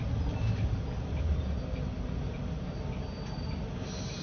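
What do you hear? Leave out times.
Volvo 7900 Hybrid city bus on the move, heard from the driver's cab: a steady low rumble of drivetrain and tyres on the road, with a few knocks from bumps.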